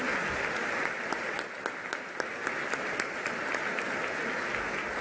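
Large audience applauding steadily, with a run of nearer, louder single claps at about four a second for a couple of seconds starting about a second in.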